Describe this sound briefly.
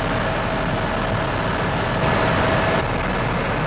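Helicopter in flight heard from inside the cabin: a loud, steady turbine-and-rotor noise with a constant whine on top and a fast low pulse underneath.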